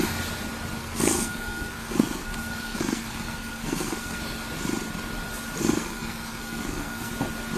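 Ragdoll cat purring while being petted, the purr swelling with each breath roughly once a second.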